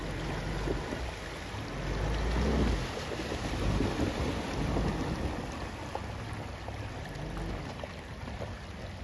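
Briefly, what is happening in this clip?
Off-road SUV engine running under load while the tyres churn and splash through wet mud and water, with wind on the microphone.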